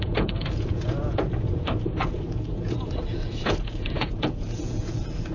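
Hail hitting a car's roof and windshield, heard from inside the cabin: a continuous patter with about six separate loud, sharp strikes scattered through it.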